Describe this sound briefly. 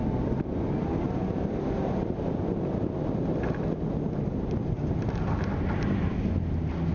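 Daihatsu Charade 1.3-litre autocross car engine running hard under race load, its pitch rising and falling as the revs change, heard from onboard. Wind and loose-dirt road noise run under it.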